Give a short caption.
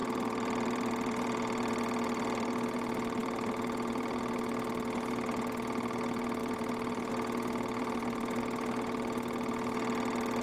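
Film projector running: a steady mechanical whir with a fixed, unchanging hum that does not vary at all.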